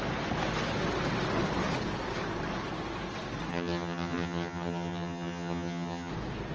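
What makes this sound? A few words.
ship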